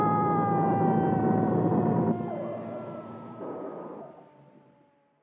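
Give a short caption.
A train whistle sounding one long call over the rumble of a passing train.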